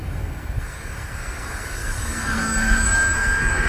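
Electric motor and tractor propeller of a small foam RC plane flying past, a faint whine that grows louder over the last couple of seconds as the plane comes closer.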